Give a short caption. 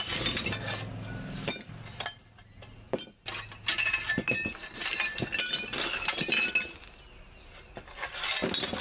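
Broken porcelain toilet shards being scraped up off a plywood sheet with a square shovel and tipped into a cardboard box: repeated runs of scraping, clinking and clattering china, with short pauses between scoops.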